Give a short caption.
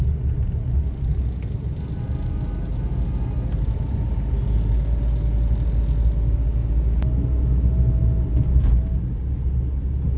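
Steady low rumble of a car's engine and tyres heard from inside the cabin while driving in city traffic.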